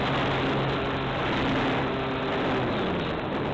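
Model airplane's motor and propeller droning, picked up by a camera slung under the plane and mixed with loud wind rush; the drone's pitch wavers a little about two and a half seconds in as the plane manoeuvres.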